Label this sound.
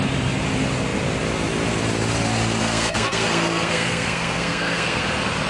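engine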